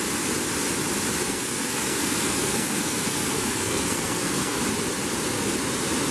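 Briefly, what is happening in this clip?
River water pouring over a concrete sluice weir and churning into white foam below: a loud, steady rush.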